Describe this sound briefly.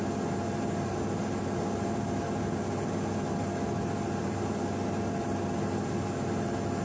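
Samsung Crystal Blue WW10H9600EW front-loading washing machine running at a steady speed, most likely in its spin: an even motor hum with several steady tones and a light hiss, no change in pitch or level.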